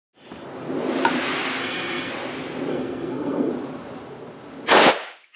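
Low handling noise with a sharp click just over half a second in, then one loud, sharp gunshot about four and a half seconds in from a Zastava M70 NPAP, a 7.62×39 mm AK-pattern rifle, followed by a short echo.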